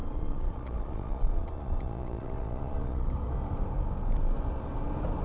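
Car driving, with loud, steady engine and road noise. About a second in, an engine note rises in pitch, and there are a few faint ticks.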